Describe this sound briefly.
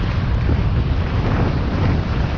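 Wind buffeting an action camera's microphone during a fast mountain-bike descent on a dirt singletrack, with tyre rumble underneath.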